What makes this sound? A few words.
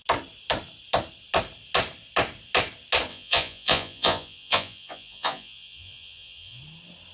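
hammer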